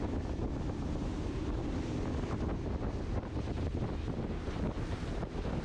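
Wind buffeting the microphone on a moving boat, over the steady drone of the boat's engines and the wash of the sea.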